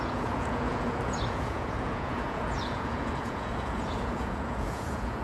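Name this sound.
bird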